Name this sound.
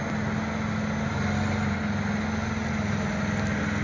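truck engine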